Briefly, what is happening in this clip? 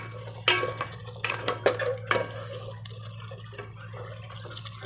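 Wooden spatula stirring pieces of pork in sauce in an aluminium pot.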